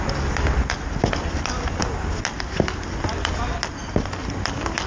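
Repeated sharp clacks of field hockey balls being struck with sticks and hitting a goalkeeper's pads, about three a second.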